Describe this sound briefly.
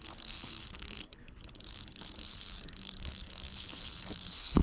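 Spinning fishing reel whirring with fast clicking as it is worked against a hooked fish, in several stretches.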